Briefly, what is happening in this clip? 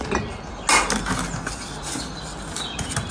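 Bricklaying by hand: a steel trowel scraping and clinking on bricks and lime mortar, with scattered sharp knocks as bricks are picked up, set on the bed and tapped down.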